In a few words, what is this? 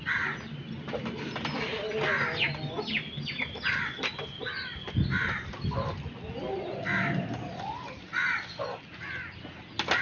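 chicken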